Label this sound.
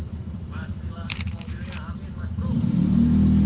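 engine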